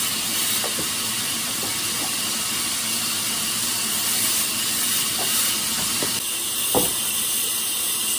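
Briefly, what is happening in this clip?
Steady hissing run of sawmill machinery, with a faint hum and whine held under the noise. Two sharp knocks break through.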